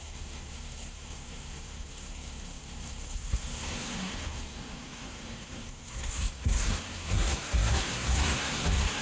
1970 VW Bug Engine Starting Sputtering
Using a Zoom H2n to record the sound of my 1970 VW Beetle as I started it.